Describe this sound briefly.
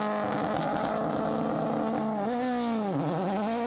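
M-Sport Ford Fiesta WRC rally car's 1.6-litre turbocharged four-cylinder engine.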